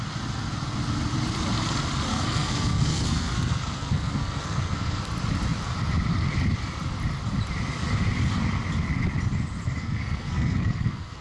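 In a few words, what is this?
vehicle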